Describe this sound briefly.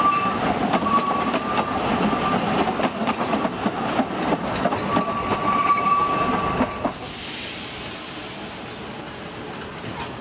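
A narrow-gauge steam train passing close by: the locomotive and its wooden coaches run over the rails with a dense clicking of wheels, and two brief high squeals are heard.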